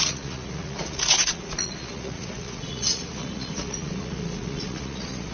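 Plastic wrapping crinkling and vinyl boxing gloves being handled: two short rustles in the first second and a half, then a few small clicks and taps, over a steady low hum.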